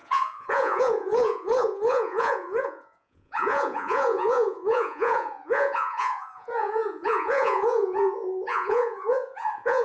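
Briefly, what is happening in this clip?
A Labrador mix and two small dogs howling together in long, wavering notes, with short barks and yips mixed in; the chorus breaks off briefly several times and starts up again. They are howling in protest at a package delivery.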